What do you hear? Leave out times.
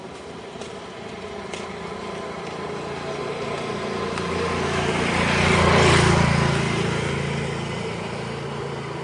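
A motor vehicle passing by on the road.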